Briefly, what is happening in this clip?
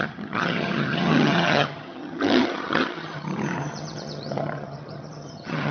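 A motocross dirt bike engine revving hard, its pitch climbing and falling again and again as the throttle is opened and shut.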